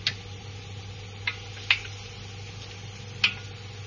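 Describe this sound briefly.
Clam shells clicking as they are set down one at a time on a stone-coated pan, five short sharp clicks over a steady low hum.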